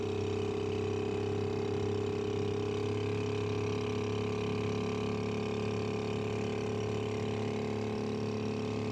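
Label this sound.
outboard motor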